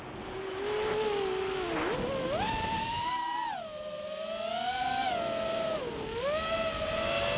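FPV racing quadcopter's electric motors and propellers whining, the pitch dropping low, then rising sharply about two and a half seconds in and wavering up and down with the throttle through the rest of the flight.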